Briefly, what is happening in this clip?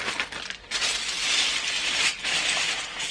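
Plastic polybag of LEGO bricks crinkling as it is opened, a sharp click.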